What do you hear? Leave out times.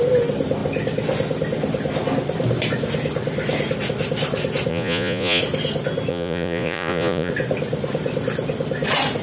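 Steel dishes and cutlery handled and set down.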